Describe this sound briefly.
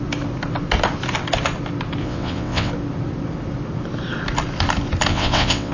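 Typing on a computer keyboard.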